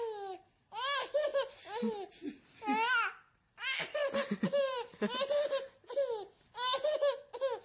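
A baby laughing in repeated runs of high-pitched giggles, breaking off briefly about half a second in and again about three seconds in.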